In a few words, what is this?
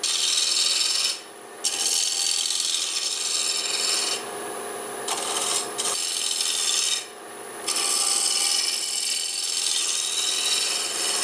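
wood lathe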